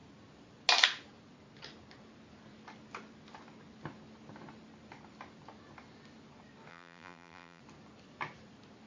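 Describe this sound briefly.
Small clicks and clinks of hand tools and small metal parts being worked at the motor end of a vintage Sunbeam Mixmaster.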